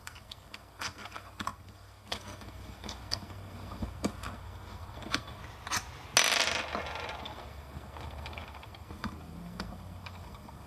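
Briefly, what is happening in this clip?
Screwdriver and small Torx screws clicking and clinking as the screws are backed out of a cordless rotary tool's plastic casing and set down on a hard workbench.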